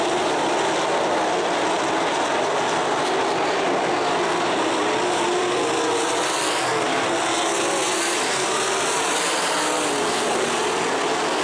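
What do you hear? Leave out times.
A pack of winged dirt-track sprint cars racing, their V8 engines running loud and continuous, with the pitch rising and falling as cars pass close by.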